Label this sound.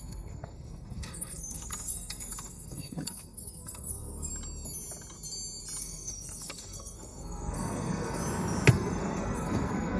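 car window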